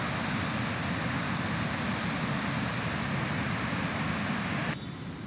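Steady rushing of white water in a river's rapids below a waterfall, cutting off abruptly near the end to a fainter, even hiss.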